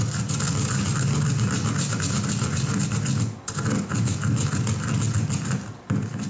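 Stone pestle crushing toasted cumin seeds in a stone mortar: a rapid, gritty run of grinding strokes, with two brief pauses.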